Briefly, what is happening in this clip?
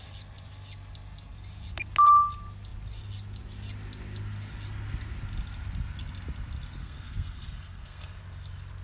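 Birds chirping faintly over a steady low hum.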